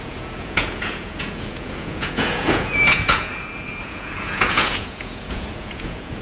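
Automatic sliding-table folding box machine running, with a steady drone under short sliding and clattering strokes that repeat a second or two apart.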